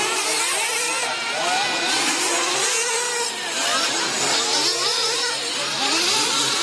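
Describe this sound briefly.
Several 1/8-scale nitro RC truggy engines revving at once, their high whines overlapping and constantly rising and falling in pitch as the cars accelerate and brake around the track.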